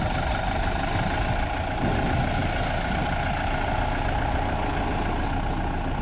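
Diesel engine of a front-loader farm tractor running steadily as the tractor drives in with its loaded bucket raised.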